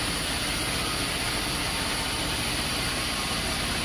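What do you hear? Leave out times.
Band sawmill running, its blade cutting through a large teak log: steady loud machine noise with a high whine.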